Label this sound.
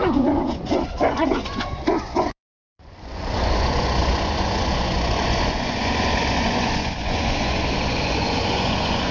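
dog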